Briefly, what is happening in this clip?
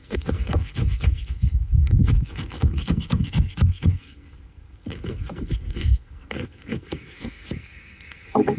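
Knife slicing into a raw whole sheep carcass on a wooden board: spells of short wet cutting and tearing sounds with dull thuds as the meat is pressed and handled, broken by brief pauses.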